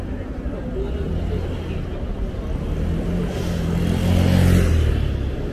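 A car passing close by on the street, its engine and tyre noise building to a peak about four to five seconds in and then falling away.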